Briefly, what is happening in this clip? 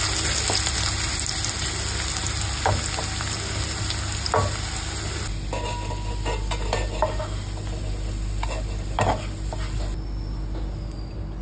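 Sliced garlic sizzling in hot oil in a stainless steel frying pan, stirred with a wooden spatula that knocks and scrapes against the pan now and then.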